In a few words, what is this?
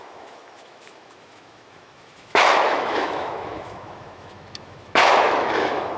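gunshot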